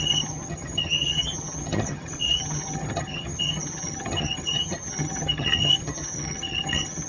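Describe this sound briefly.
Cable-hauled haulage-way trolley running up a steep rail incline.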